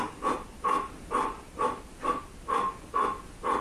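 A man's short, rhythmic breaths, about two a second, from the effort of holding a prone superman position while making small flutter kicks.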